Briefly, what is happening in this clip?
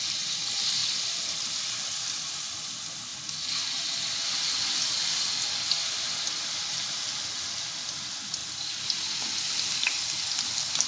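Rempeyek batter of rice flour and mung beans sizzling as it deep-fries in hot oil in an aluminium wok.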